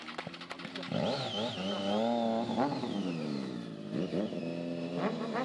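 Stunt sportbike's engine idling, then revved hard from about a second in, its pitch climbing and dropping in repeated blips, with another rev near the end.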